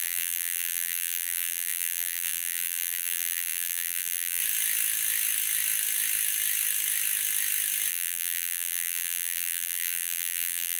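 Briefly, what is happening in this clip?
Freehub of a Vision Metron 55 rear wheel clicking as the wheel coasts on a stand, the pawl clicks coming so fast that they run together into a steady high buzz. It gets slightly quieter as the wheel slows. The hub has been run in for about 500 km.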